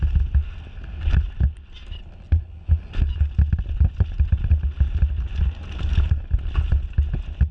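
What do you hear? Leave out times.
Mountain bike descending a rough gravel and dirt trail at speed: tyres crunching over stones and the bike rattling over bumps in a constant stream of knocks, with heavy wind rumble on the microphone.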